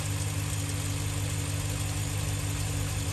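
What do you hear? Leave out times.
A 2016 Ram 1500's 5.7-litre Hemi V8 idling steadily, heard close up under the open hood.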